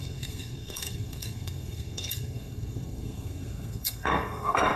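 Light clicks and taps of a bowl and utensil as chopped cilantro is scraped into a pan of liquid, then a louder clatter of dishes about four seconds in, over a low steady hum.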